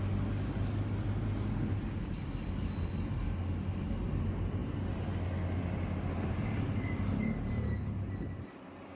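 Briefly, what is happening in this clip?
Engine and road noise inside a moving car's cabin: a steady low drone under a wide rushing noise.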